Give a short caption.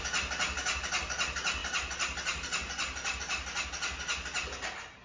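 Electric starter cranking a Honda CBR250R's single-cylinder engine in three goes, a long one, a short one and a longer one, with an even pulsing rhythm, each stopping abruptly. The engine does not catch.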